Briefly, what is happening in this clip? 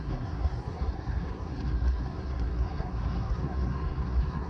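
A vehicle driving along a paved road, heard from inside the cab: a steady low rumble of engine and road noise.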